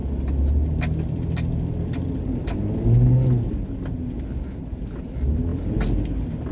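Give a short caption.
A vehicle engine being driven.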